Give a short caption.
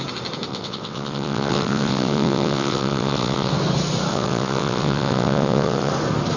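Diesel-electric railway locomotive engine running as the locomotive moves slowly past at close range, a steady heavy drone.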